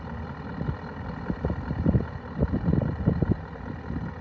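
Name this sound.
truck engine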